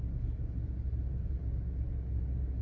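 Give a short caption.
Steady low rumble of a car's engine and tyres heard from inside the cabin while driving.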